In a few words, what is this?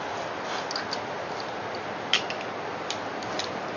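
rifle handling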